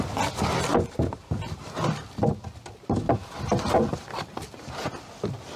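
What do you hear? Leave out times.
Lumber boards being handled and stacked onto other boards: irregular wooden knocks and clatters.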